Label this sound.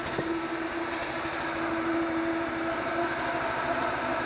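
go-kart engine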